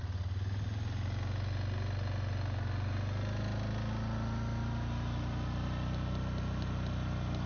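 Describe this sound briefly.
Small farm vehicle's engine pulling away.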